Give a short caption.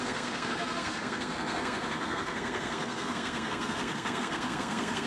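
Two LMS 4-6-0 steam locomotives, Royal Scot 46100 and Black Five 45231, double-heading a passenger train.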